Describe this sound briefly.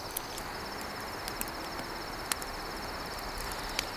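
Crickets chirring in a steady high trill at night, with a few faint crackles from a campfire.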